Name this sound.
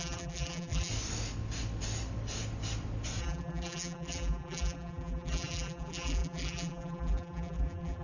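spray can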